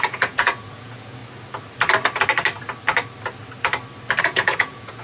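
Keys clicking on a TRS-80 Model III keyboard as a line of code is typed: three quick runs of keystrokes with short pauses between them.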